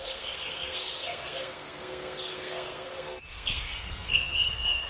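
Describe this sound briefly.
Many songbirds singing at once, a dense chorus of overlapping chirps, trills and whistles.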